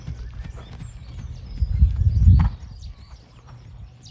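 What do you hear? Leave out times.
Ridden horse's hoofbeats on a sand arena surface as it trots and canters, with birds chirping in the background.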